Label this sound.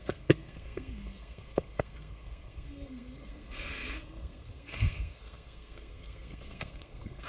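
bird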